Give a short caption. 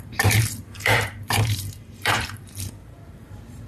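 Spoon stirring and mashing chickpeas in a glass bowl.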